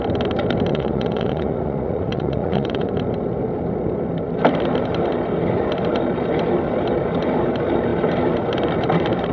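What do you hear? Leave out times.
Steady rumble of tyres rolling on tarmac mixed with wind on the microphone while travelling along a road.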